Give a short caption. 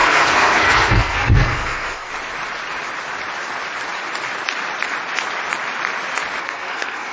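Audience applauding.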